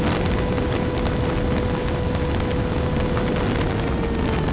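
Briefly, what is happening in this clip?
Onboard sound of a Strix Stratosurfer RC plane in flight: its electric pusher motor and propeller whine at a steady pitch that sags and recovers several times, over heavy wind rush on the camera's microphone.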